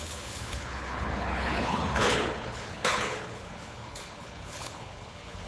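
Stick-welding arc crackling, which cuts out about half a second in. It is followed by a swelling scrape, then a single sharp knock about two and a half seconds in.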